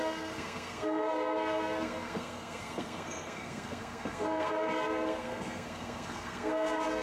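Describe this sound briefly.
Amtrak Pacific Surfliner bilevel train passing close, its wheels clacking and rumbling.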